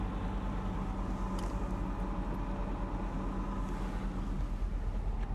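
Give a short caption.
Lexus LX470's 4.7-litre V8 running steadily while the truck drives a rough desert trail, with a few faint knocks and rattles.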